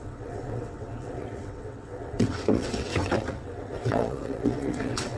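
Plastic and metal cordless-drill parts being handled: after a stretch of faint steady hum, a run of light clicks and knocks starts about halfway through, with one sharp tick near the end.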